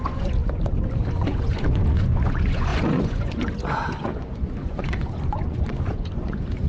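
Wind buffeting the microphone over water sounds around a kayak at sea, with scattered small clicks and knocks and one louder brief burst about two and a half seconds in.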